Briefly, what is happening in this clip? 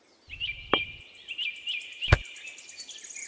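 Miniature clay bricks being set down one at a time on a wooden trolley bed.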